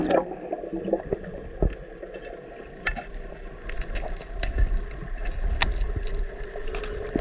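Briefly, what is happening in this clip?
Muffled water noise heard underwater.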